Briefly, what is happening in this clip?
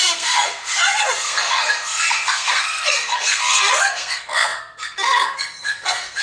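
Busy mix of bird calls: many short chirps and chattering calls overlapping.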